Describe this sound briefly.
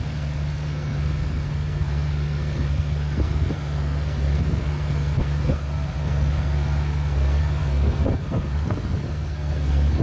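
Komatsu D20P bulldozer's diesel engine running steadily as it pushes stones.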